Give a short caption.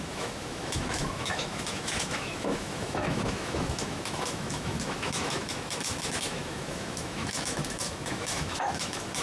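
Scattered light clicks and taps at irregular intervals, like small objects being handled.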